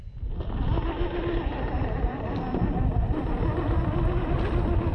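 Gmade GS02F Buffalo RC crawler's electric motor and gear drivetrain whining steadily as it drives, starting about half a second in.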